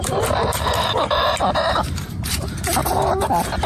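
Several backyard hens clucking, with short rising and falling calls overlapping one another.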